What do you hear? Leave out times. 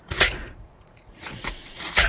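Tight packaging being torn and peeled off a new part by hand: many separate rips, crinkles and scrapes.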